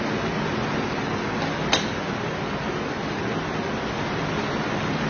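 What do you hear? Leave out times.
A pan of chicken and vegetables sizzling steadily under a glass lid, with a couple of light clicks.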